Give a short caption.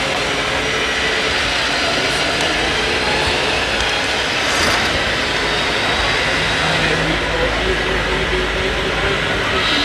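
Steady background chatter of many people.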